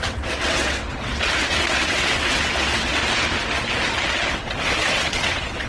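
Clear plastic packaging bags crinkling and rustling as clothes are pulled out of a large cardboard shipping box.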